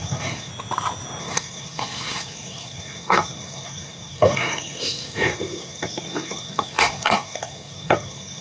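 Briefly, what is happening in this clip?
Paint tins and a plastic measuring cup being picked up and set down on a workbench: a scattering of sharp clicks and knocks.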